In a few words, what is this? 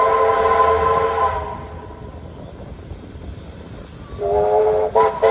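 steam whistle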